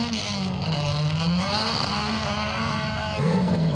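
Race car engine running hard, its pitch holding, dipping about a second in and climbing again. About three and a half seconds in, the sound changes abruptly to a turbocharged Subaru WRX STI hillclimb car at the start line, its engine revved up and down in quick blips.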